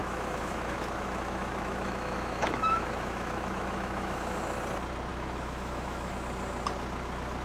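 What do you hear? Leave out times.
Tractor engine running steadily while the tractor-mounted post driver stands ready.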